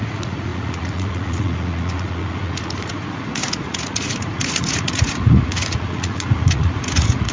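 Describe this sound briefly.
Plastic 3x3 speedcube being turned by hand a few moves at a time: scattered clicks and clacks of the layers in short clusters, with a few dull thumps, over a steady low hum.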